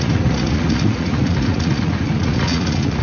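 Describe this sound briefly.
Running noise of a moving Thai passenger train heard from inside the carriage: a steady low rumble with irregular clicking and rattling from the wheels and coach.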